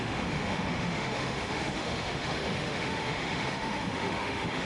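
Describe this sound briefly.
Pair of Class 331 electric multiple units running along the platform.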